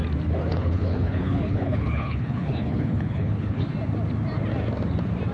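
Steady wind rumble on a camcorder microphone, with faint, indistinct voices in the distance.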